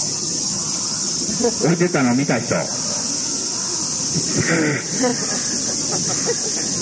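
Steady, high, hissing drone of a summer cicada chorus, with a voice speaking in short bursts about two seconds in and again around five seconds in.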